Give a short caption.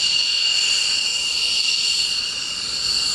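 McDonnell Douglas F-15 Eagle's twin Pratt & Whitney F100 turbofan engines running at ground idle, a steady high-pitched whine made of several tones.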